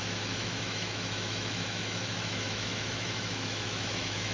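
A powered-up Fadal VMC 5020A vertical machining center gives a steady electrical hum with a fan-like hiss. A brief light clatter comes near the end.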